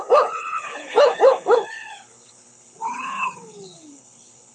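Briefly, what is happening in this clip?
Two cats yowling at each other in a standoff: long, wavering wails that rise and fall.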